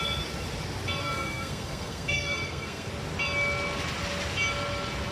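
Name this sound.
crossing bell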